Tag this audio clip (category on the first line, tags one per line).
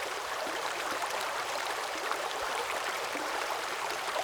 Soundscapes > Nature
liquid
stream
water
flow
flowing
brook